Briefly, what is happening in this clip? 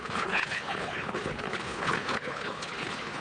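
Ice hockey play on an outdoor rink: players shouting and calling out over the scrape of skates on the ice, with a couple of sharp knocks from sticks and puck.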